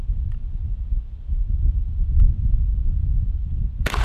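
Wind buffeting the microphone, a steady low rumble with a faint tick or two, ending in the sudden loud crack of a scoped rifle shot.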